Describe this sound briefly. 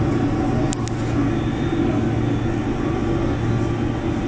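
London Underground District line train running between stations, heard from inside the carriage.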